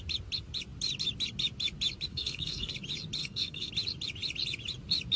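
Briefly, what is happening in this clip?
White-throated kingfisher nestlings begging.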